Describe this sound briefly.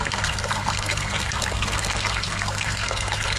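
Water trickling and splashing steadily into a koi pond, with a steady low hum underneath and a couple of low thumps late on.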